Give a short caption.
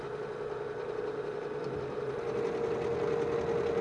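PM-727 vertical milling machine running with a roughing end mill cutting into the workpiece: a steady motor hum over the noise of the cut.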